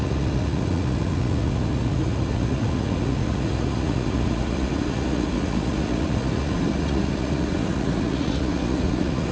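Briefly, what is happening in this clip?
A car's engine and tyre noise heard from inside the cabin at track speed: a steady low drone that shifts a few times as the throttle changes.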